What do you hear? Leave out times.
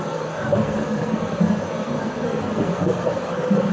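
Muffled, irregular underwater rumbling picked up through a camera's underwater housing during a shallow dive, rising and falling in surges.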